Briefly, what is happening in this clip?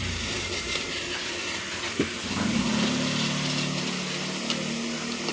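Low rumbling handling noise from a phone microphone being moved about.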